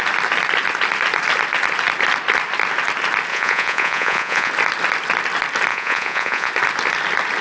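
Audience applauding, with one person clapping close by in a steady, rapid beat of about five claps a second that stands out over the crowd.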